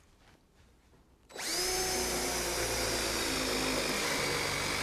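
DeWalt cordless drill driving a 35 mm Forstner bit, boring a cup-hinge recess into a cabinet door through a drilling jig. It spins up about one and a half seconds in and then runs steadily at speed.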